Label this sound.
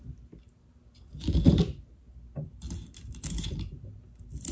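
knife cutting fish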